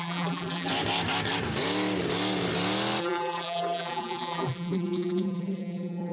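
Rock bouncer buggy's engine revving hard, its pitch climbing and falling several times as the throttle is worked, then dropping sharply near the end as the throttle is let off before picking up again.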